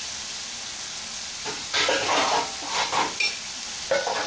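Vegetables sizzling in an aluminium kadai. About two seconds in, a utensil scrapes and knocks against the pan several times for a couple of seconds.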